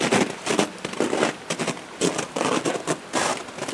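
Footsteps crunching through deep, frozen snow, about two steps a second.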